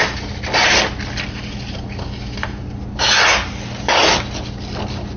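S90V steel blade of a Tuya Caladan folding knife slicing through a sheet of printer paper in four strokes, each a short papery hiss, two close together at the start and two about a second apart later. It is a paper-cutting sharpness test of a toothy edge.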